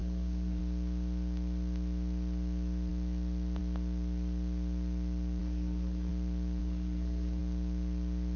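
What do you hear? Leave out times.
Steady electrical hum with a faint hiss, unchanging throughout. This is the noise floor of a silent film transfer, with no sound from the action on screen.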